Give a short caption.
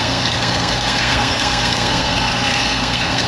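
Electric target carrier of an indoor shooting range running steadily along its overhead track, bringing the paper target back to the booth.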